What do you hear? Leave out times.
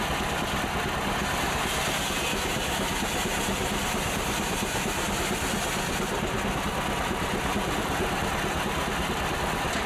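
Belt-driven circular sawmill running off a steam traction engine, with a steady fast mechanical clatter.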